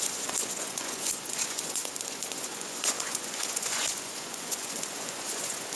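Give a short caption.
Small, freshly lit campfire of twigs crackling.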